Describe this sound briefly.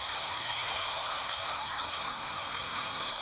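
Racing karts' engines running at speed on a dirt oval.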